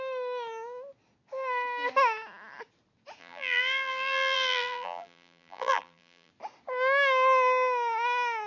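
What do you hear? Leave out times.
Infant fussing and crying.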